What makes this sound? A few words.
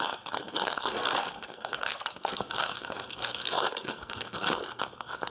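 card pack wrapper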